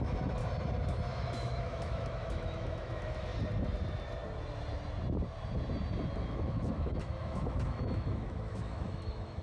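Airbus A300-600ST Beluga's General Electric CF6-80C2 turbofans running at taxi power, a steady jet whine and rush as the aircraft taxis slowly past.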